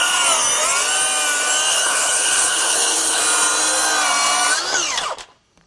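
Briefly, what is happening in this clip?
DeWalt DCS570 20 V 7¼-inch cordless circular saw with a thick-kerf blade, ripping along a length of dimensional lumber. Its whine sags in pitch a few times as the motor loads up in the cut.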